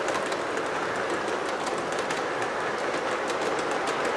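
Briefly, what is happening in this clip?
O gauge three-rail model freight train rolling past on the track: a steady rumble of metal wheels with light clicking over the rail joints.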